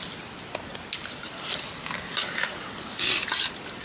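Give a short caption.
Metal dishes and spoons clinking and scraping as people eat: a string of irregular, sharp clinks and taps.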